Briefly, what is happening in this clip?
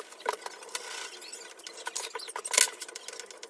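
Crayons rubbing on paper, sped up, with scattered small clicks and taps as crayons are taken from the box and set down on the wooden table.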